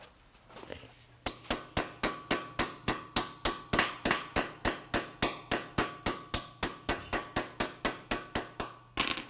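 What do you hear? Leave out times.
Hammer driving a steel wedge anchor down into a drilled hole in concrete.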